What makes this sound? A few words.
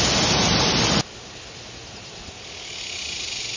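static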